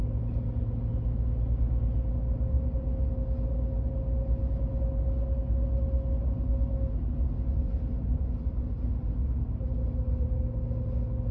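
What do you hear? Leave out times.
MAN Lion's City 12C EfficientHybrid city bus standing with its diesel engine idling: a steady low rumble with a constant humming tone above it.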